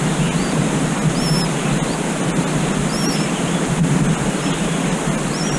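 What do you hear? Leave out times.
Nestling songbirds begging for food.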